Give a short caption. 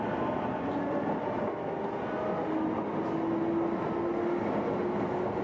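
Running sound inside a Sotetsu 11000 series motor car: the Mitsubishi IGBT-VVVF inverter and traction motors whine in several tones that climb slowly in pitch as the train gathers speed, over wheel and rail noise.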